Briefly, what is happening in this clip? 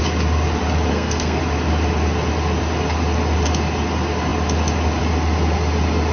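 Scattered faint clicks from a computer's mouse and keyboard, a few of them in quick pairs like a button pressed and released, over the steady low hum of the running PC.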